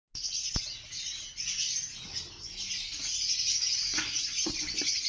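A flock of caged lovebirds chattering together in a continuous, dense, high-pitched din, with a sharp click about half a second in.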